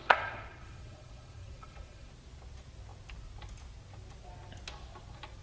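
Wrench clicking on a motorcycle brake caliper's bleeder screw while the brakes are bled: two sharp clicks right at the start, the second the loudest with a short ring, then a few faint scattered ticks.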